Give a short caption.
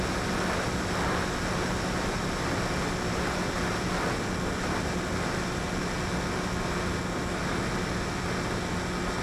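Electric radio-controlled model aircraft's motor and propeller running steadily, heard from the camera on board: a held motor hum under a dense rushing noise.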